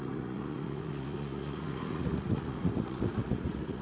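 Honda Dio scooter engine running at a steady pitch, picked up by a camera mounted on the scooter. From about two seconds in, a run of irregular knocks and rattles joins it.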